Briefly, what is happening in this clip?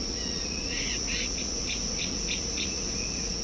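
Steady high-pitched insect drone, with a bird calling in short, quick repeated notes.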